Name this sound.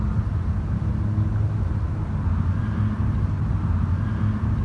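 motor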